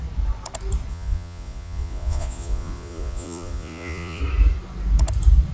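Computer mouse clicking: four quick pairs of sharp clicks, spread a second or more apart, over a low rumble.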